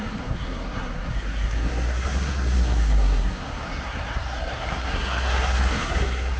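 Road traffic passing: a heavy low engine rumble that stops abruptly just before the middle, then a car's tyre noise swelling and fading near the end.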